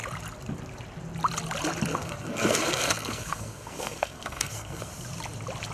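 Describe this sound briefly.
Water splashing and sloshing as a landing net holding a fish is worked through shallow river water and lifted out, with wellington boots wading at the edge.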